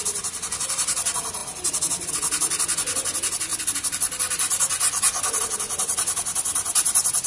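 Coloured pencil scratching on paper in quick, even strokes, about six a second, faint.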